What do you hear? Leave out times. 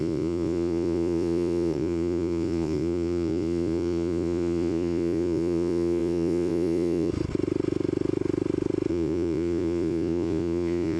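Kawasaki KLX250's single-cylinder four-stroke engine running steadily while riding.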